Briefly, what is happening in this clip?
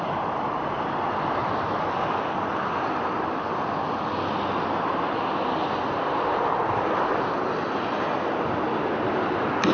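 Boeing 747-8 freighter's four GEnx jet engines and airframe giving a steady, broad rushing roar as the jumbo rolls out along the runway after landing.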